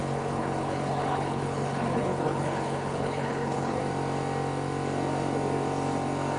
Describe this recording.
TradeAir installation opening by JAMES CHARLTON